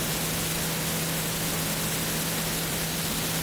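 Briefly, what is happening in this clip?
Jet truck's twin jet engines running steadily with the truck standing still: a loud, even rush of noise over a low steady hum.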